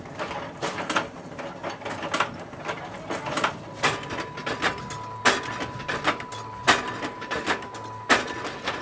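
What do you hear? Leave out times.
Automatic chain-making machinery running, with a rapid, regular metallic clacking as the links are worked.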